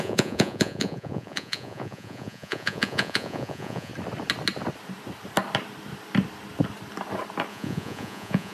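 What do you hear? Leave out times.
Hand tools working on wood.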